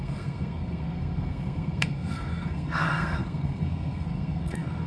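Small sharp clicks from diamond-painting tools, the drill pen and plastic drill tray being handled: one about two seconds in and a fainter one near the end, with a brief soft hiss around three seconds. A steady low hum runs underneath.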